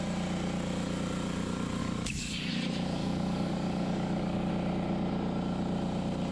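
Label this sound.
air compressor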